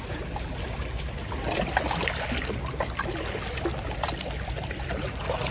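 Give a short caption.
Seawater lapping and trickling, with a few faint splashes and ticks over a steady low rumble.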